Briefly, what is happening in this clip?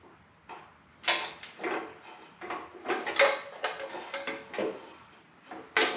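Irregular clunks, knocks and short scrapes of metal and hard plastic as a motorcycle oil bag is worked loose from the frame by hand.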